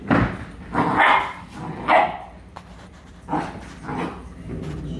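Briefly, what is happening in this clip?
Puppy barking in play: a string of short, irregular barks with some growling mixed in.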